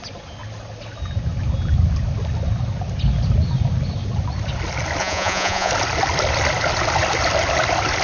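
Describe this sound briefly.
Low-velocity flash-flood water streaming over a newly built rock gabion check dam.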